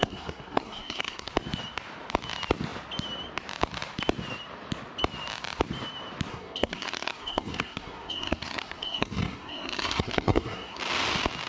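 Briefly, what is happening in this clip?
Consumer aerial fireworks, a multi-shot cake firing from one spot.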